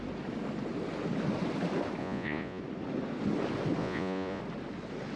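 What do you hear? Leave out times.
Sea water rushing and lapping along the hull of a sailing yacht moving through calm water, with wind buffeting the microphone.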